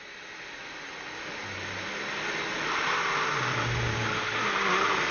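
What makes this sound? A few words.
noise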